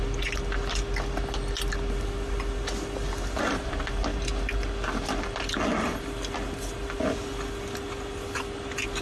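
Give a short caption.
Someone eating from a foil ration pouch: chewing, with a plastic spoon clicking and scraping against the pouch and the pouch crinkling in short irregular bursts.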